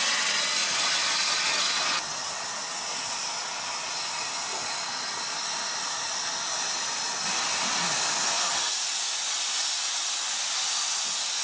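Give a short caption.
Steady hiss of steam escaping from a small saddle-tank steam locomotive.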